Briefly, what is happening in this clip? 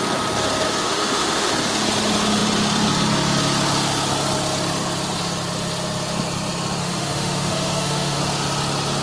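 Snapper garden tractor's engine idling steadily.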